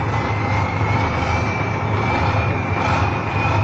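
Tatra trial truck's diesel engine running under load as the truck crawls through a pit: a steady low drone with a thin high whine slowly rising in pitch.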